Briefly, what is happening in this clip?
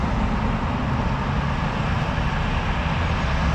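Steady hum of distant road traffic, even throughout.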